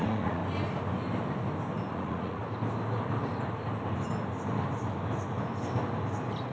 Wetland in Bogota, this place three fundamental sounds like the wind, tree leaves and traffic. We can hear also some sound signs like hanging bells, bus brake, cars hitting the floor (metalik sound when the car jumps) a truck horn. Also for some sound marks, we can hear a few voices and birds
Región Andina, Colombia, 16 May